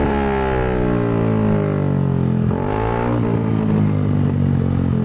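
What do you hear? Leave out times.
Scooter engine running through an F2racing Trioval M.1 aftermarket silencer.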